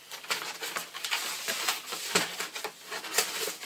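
Cardboard shipping box being handled and opened, with irregular rustles, scrapes and light knocks as its contents are dug out.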